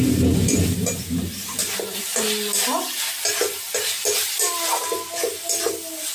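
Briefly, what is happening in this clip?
Metal spatula scraping and stirring prawns in masala around a metal kadai, with the frying sizzling under it; the strokes come as quick, irregular scrapes.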